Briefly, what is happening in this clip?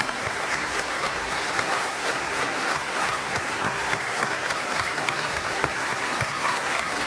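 Large audience applauding steadily, a sustained ovation that neither swells nor dies away.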